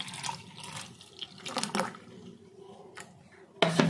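Milkshake being poured into a glass in a few short splashes, with a louder thump shortly before the end.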